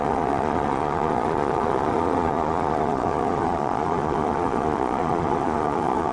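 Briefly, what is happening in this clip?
Siemens C651 metro train running at speed through a tunnel: a steady rumble of wheels and running gear.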